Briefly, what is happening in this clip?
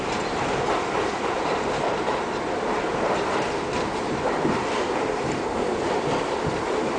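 New York City Subway #7 train heard from inside the car as it runs through a tunnel.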